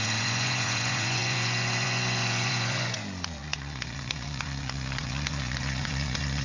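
Portable fire pump engine running hard under load while it drives water through the attack hoses, its pitch creeping up slightly and then dropping to a lower steady speed about three seconds in.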